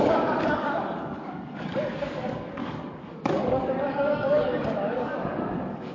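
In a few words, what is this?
tennis ball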